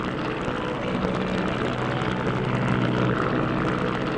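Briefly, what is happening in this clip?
Airboat's aircraft-type engine and propeller running steadily as it skims across shallow water and sawgrass.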